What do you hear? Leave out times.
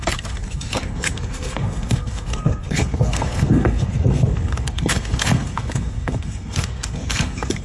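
A large flat hoof-trimming blade shaving and scraping horn off the sole of a donkey's hoof held on a wooden stool: irregular crisp scraping strokes and sharp clicks as the blade cuts the hard horn, a few much louder than the rest.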